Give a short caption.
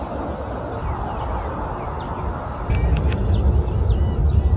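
Open-air ambience.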